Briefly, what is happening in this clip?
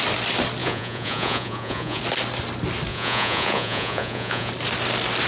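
Clear plastic packaging crinkling and rustling as it is handled, louder and softer by turns.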